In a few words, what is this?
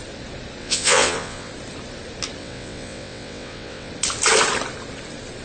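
water balloon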